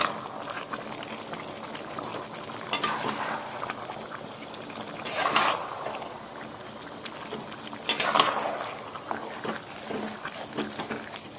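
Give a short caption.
Chicken and potato curry bubbling and sizzling in a thick masala in a metal pan, a steady bubbling hiss.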